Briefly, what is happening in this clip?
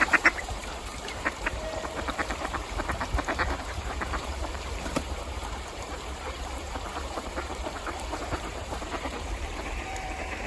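Flock of mallards quacking on a flowing stream.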